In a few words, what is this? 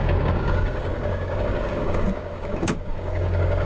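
truck engine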